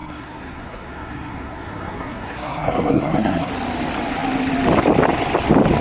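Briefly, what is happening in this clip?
A city shuttle bus approaching and pulling up at the stop.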